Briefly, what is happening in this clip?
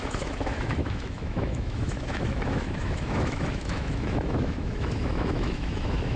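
Wind buffeting the microphone of a mountain bike rider's camera on a downhill trail. Under it, tyres run over dirt, and the bike rattles and knocks repeatedly.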